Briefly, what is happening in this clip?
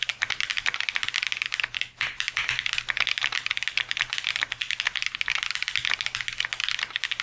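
Continuous fast typing on a 60% mechanical keyboard fitted with Gateron-made Keyfirst Cream linear switches lubed with 205g0.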